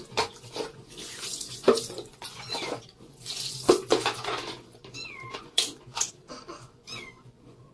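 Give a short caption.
Persian kitten meowing a few short times while being bathed, with water splashing as it is poured over the kitten and its wet fur is scrubbed.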